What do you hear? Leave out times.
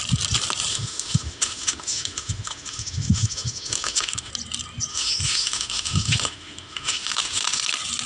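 Scissors snipping and cutting through a parcel's wrapping and tape, with irregular tearing, crinkling and rustling of the packing material.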